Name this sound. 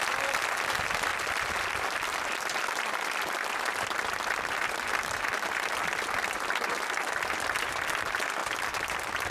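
crowd applause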